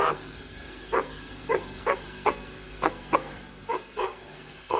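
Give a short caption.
Meerkat calling: about a dozen short calls at uneven intervals.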